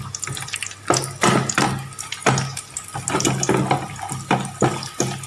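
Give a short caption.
Cashew nuts and raisins frying in hot oil in a nonstick pan, giving an irregular crackling and popping. A wooden spatula stirs them around the pan.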